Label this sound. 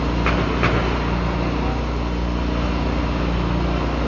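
propane torch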